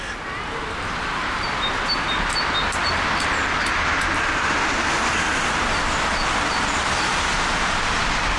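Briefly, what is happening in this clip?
Hooded crows cawing: short calls in several scattered bouts over steady background noise.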